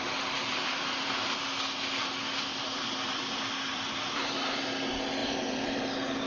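Vacuum cleaner running steadily, its hose nozzle sucking up debris along the bare steel seam of the car body, with a constant hum.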